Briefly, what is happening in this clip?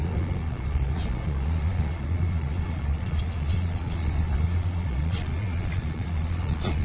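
Backyard ambience with a steady low rumble, light rustles and soft patter as Boston Terrier puppies play and run on grass. A faint, high chirp repeats through it.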